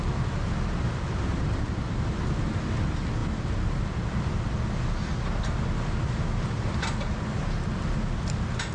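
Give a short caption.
Tow truck engine idling with a steady deep rumble, under a hiss of falling rain, with a few light clicks.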